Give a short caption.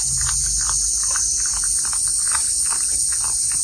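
A cat licking a Churu paste treat from a bowl.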